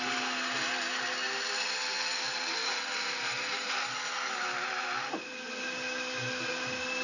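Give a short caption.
Cylinder head surfacing machine running, its motor humming steadily while the cutter passes over the deck of a Chrysler 440's cast-iron cylinder head, machining down a warped surface until it is flat.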